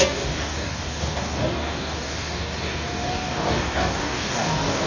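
Tobu Skytree Train electric multiple unit pulling out and running past along the platform: a steady low rumble of motors and wheels on the rails, with a sharp click about half a second in.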